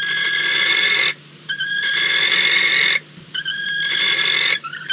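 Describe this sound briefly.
Barn owls in the nestbox giving long rasping hiss calls.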